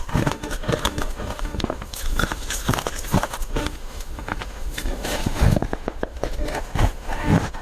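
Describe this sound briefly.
Close-up crunching of ice coated in matcha powder being bitten and chewed: a dense, unbroken run of sharp cracks and crunches as the ice breaks between the teeth.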